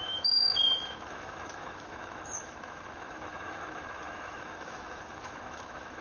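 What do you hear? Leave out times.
Small birds calling at a woodland feeder.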